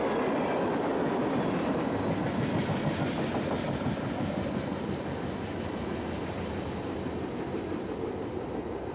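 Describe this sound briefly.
Freight train cars (tank cars, covered hoppers, gondolas, boxcars) rolling past close by, a steady din of steel wheels on the rails.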